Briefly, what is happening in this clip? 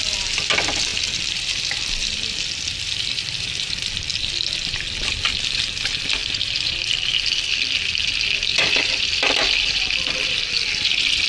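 Onions, tomatoes and corned beef sizzling steadily in hot oil in a wok, stirred with a wooden spatula that scrapes and knocks against the pan now and then.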